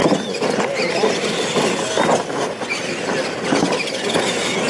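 Two radio-controlled monster trucks racing side by side on dirt: a high whine from their motors and drivetrains, with a few sharp knocks as they hit and land off the jump ramps.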